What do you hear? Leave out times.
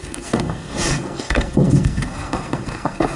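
Handling noise.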